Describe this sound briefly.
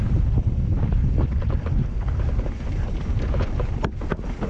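Wind rushing over a GoPro action camera's microphone during a mountain-bike descent. The bike knocks and rattles often as its tyres run over rough trail.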